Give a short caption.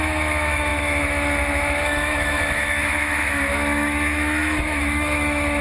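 BMW S1000RR superstock's inline-four engine running at high revs on track, its note rising and falling as the rider works the throttle.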